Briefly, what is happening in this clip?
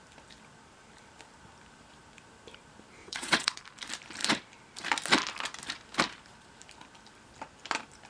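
Gumball-style dog treat dispenser being worked by dogs: irregular plastic clacks and rattles as treats drop into the tray, mixed with a dog crunching and nosing at them. The noise comes in clusters.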